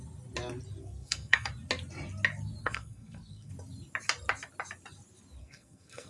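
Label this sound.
cooking utensils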